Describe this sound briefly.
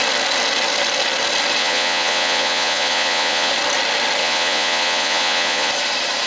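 Sensitive precision drill press running steadily at speed, its motor and spindle giving a high whine as a very small bit drills a coin.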